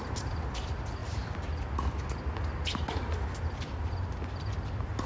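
Tennis rally on a hard court: sharp pops of the ball off the rackets and the court every second or two, the loudest about three seconds in, over a steady low rumble.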